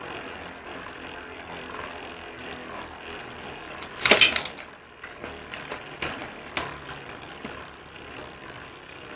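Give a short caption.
Beyblade spinning tops whirring on a metal bowl, with sharp metallic clinks as they strike each other and the bowl.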